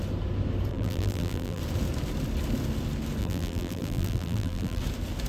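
Steady rain falling, with a low rumble of road traffic underneath and faint scattered drop ticks.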